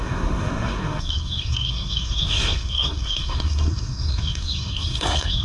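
Outdoor ambience: from about a second in, a steady high insect-like drone with birds chirping over it in short repeated falling notes, over a low rumble. A single sharp click comes near the end.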